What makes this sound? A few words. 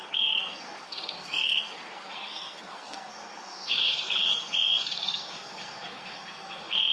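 bird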